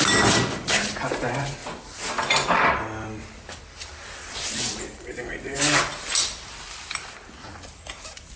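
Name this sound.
metal parts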